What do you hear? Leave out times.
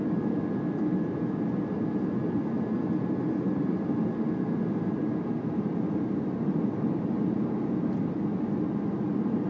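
Steady cabin noise of a jet airliner on descent: a low engine and airflow roar with a faint high whine over it at times.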